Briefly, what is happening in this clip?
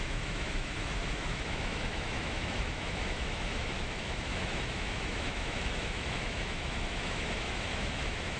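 Shihmen Dam's spillway discharging floodwater with the floodgates fully open, releasing as much water as they can: a loud, steady, unbroken rush of falling and churning water.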